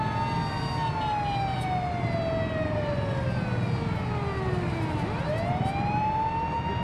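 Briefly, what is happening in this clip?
Several fire truck sirens wailing at once.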